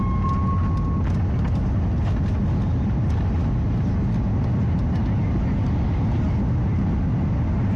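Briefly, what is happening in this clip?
Jet airliner cabin noise during landing.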